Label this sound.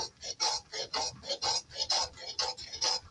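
spatula scraping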